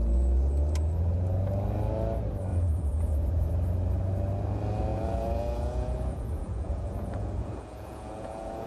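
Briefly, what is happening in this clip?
1969 Triumph Spitfire Mk3's four-cylinder engine driving the car.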